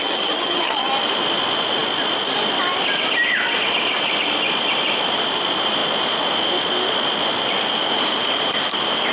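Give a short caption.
Steady high-pitched insect drone of two held tones.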